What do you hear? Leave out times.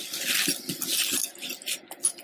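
Metal jewelry chains and pieces clinking and jingling irregularly as a hand rummages through a tangled pile of costume jewelry.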